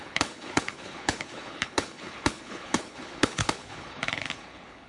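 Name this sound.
fireworks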